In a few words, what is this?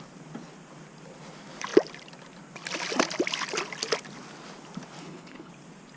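fish splash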